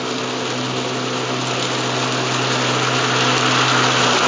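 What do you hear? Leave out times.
PowerSmart 80V 26-inch twin-blade cordless electric lawn mower running as it cuts grass and dry leaves: a steady motor hum under the whir of the blades, getting louder as it comes close.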